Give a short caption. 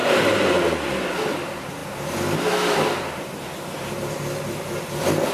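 Chevrolet Corsa 2.0 eight-valve engine idling and being revved in a series of blips.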